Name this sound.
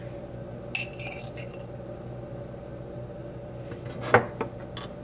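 spoon and cup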